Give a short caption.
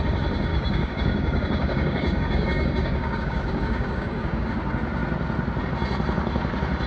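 Boeing CH-47 Chinook tandem-rotor helicopter flying, with a steady, continuous rotor and engine noise that never lets up.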